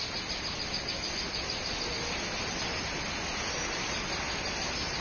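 Insects trilling steadily: a fast, even, high-pitched pulsing over a background hiss, with a brief thin high whistle about three seconds in.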